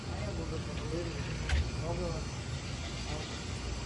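Grocery-store background: a steady low rumble with faint voices talking in the background. One sharp knock, the loudest sound, comes a little under two seconds in.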